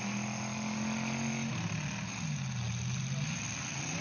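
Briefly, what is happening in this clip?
Demolition-derby truck engines revving.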